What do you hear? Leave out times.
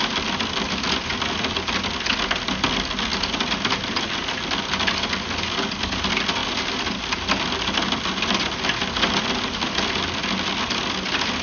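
Moderate rain falling on a roof window: a steady hiss of rain with many single drops ticking on the window.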